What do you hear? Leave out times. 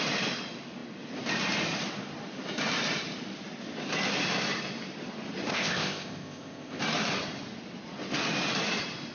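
Wheels of a passing double-stack intermodal freight train clacking over the rail joints in a steady rhythm.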